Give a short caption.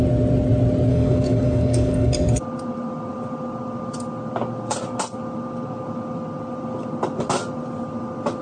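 A steady background hum with a few light metal clicks and taps of hand tools on the lathe tailstock's cast-iron parts.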